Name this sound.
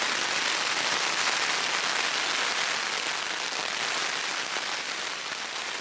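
rain on tent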